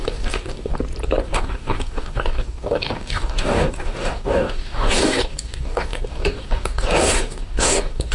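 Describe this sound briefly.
Close-up eating sounds of a person biting and chewing spicy noodles with fish balls and fish cakes.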